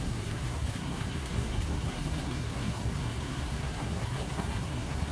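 Steady trickling and splashing of water from a tiered garden fountain, with a low rumble underneath.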